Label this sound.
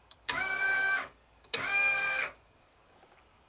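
linear actuator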